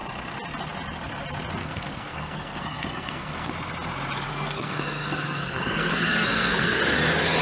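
Tata 715 army 4x4 truck's Cummins diesel engine running at low speed as the truck drives over gravel, getting louder near the end as it comes up close.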